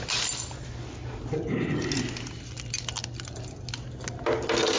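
Close-up handling noise: jangling clicks and rustles near the microphone as the phone is moved about, with a louder scraping rattle near the end.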